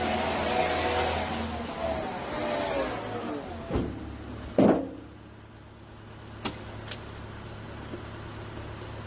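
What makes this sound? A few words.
track loader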